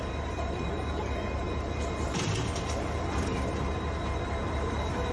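Steady low hum of a train standing at the platform, with one loud knock about two and a half seconds in as a porter handles an iron-wheeled platform luggage trolley at the luggage van.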